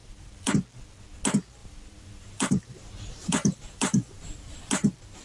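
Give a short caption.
Computer mouse clicking.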